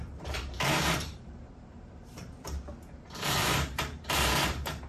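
Old garage door torsion spring being slid along its steel torsion shaft and off the end, scraping in about five separate pushes of roughly half a second each.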